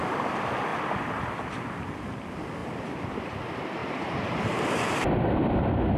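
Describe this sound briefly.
Sea surf breaking and washing on the shore.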